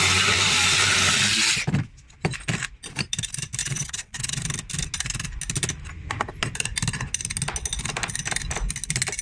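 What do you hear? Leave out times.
An angle grinder with a cutting disc slices through a coil of steel wire wound on a rod.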